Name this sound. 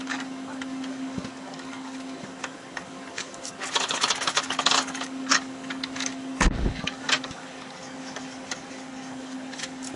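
wrench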